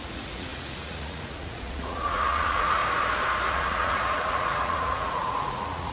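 A woman's long exhale through the mouth, starting about two seconds in and fading near the end: the breath out that goes with lifting the leg in a pilates exercise on all fours.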